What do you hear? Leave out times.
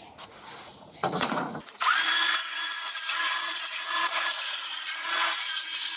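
Cutting through an insulated steel-skinned roof panel.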